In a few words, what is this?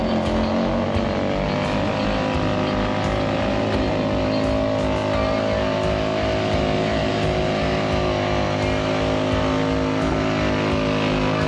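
motorcycle engine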